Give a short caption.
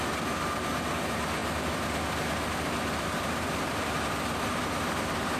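Air-conditioning refrigeration compressor running: loud, steady machinery noise with a steady high tone in it.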